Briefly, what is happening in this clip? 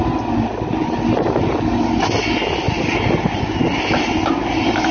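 Caterpillar 416F2 backhoe loader's diesel engine running steadily under load while the backhoe arm digs.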